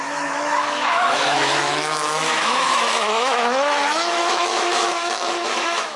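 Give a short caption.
Drift cars sliding through a corner, engines revving up and down over and over as the throttle is worked, with tyres skidding and squealing under the slide.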